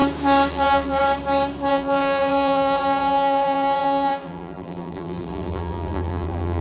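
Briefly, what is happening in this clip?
Darjeeling Himalayan Railway diesel locomotive passing.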